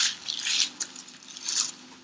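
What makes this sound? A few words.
bubble wrap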